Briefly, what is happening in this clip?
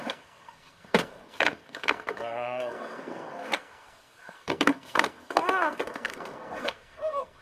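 Skateboard on concrete: wheels rolling, broken by many sharp cracks of the board popping, landing and clattering on the ground.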